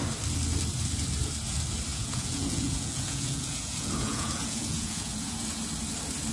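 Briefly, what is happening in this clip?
Four Shogun Electric Red bamboo sparklers burning together with a faint, steady sizzle.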